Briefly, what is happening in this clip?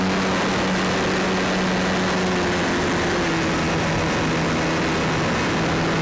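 Super Cub RC plane's electric motor and propeller heard from the onboard camera, with a loud steady hum over wind rush.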